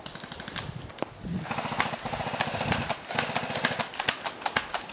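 Running footsteps crunching through dry forest undergrowth, with twigs and branches crackling and brushing past, in quick uneven clicks that grow busier and louder about one and a half seconds in.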